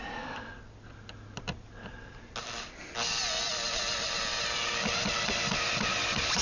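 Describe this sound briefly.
Cordless drill driving wood screws into a wooden post.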